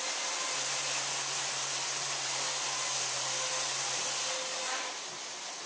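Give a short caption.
Motor-driven wood-processing machine with a large spinning disc running steadily with a humming drone.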